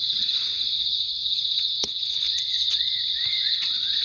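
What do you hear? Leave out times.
A steady, high-pitched chorus of forest insects, crickets or cicadas, with scattered crunches, rustles and twig snaps from feet and hands in dry leaf litter.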